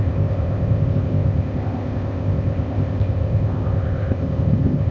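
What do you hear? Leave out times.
Škoda 1500 V DC narrow-gauge electric locomotive running slowly, giving a steady low hum with a thin, steady whine above it.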